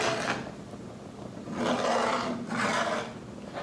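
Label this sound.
spatula scraping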